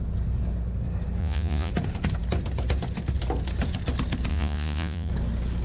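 A landed yellowfin tuna thrashing on the boat deck, its tail beating in a rapid run of knocks that starts about one and a half seconds in and stops suddenly near the end. Under it runs the steady low hum of the boat's engine.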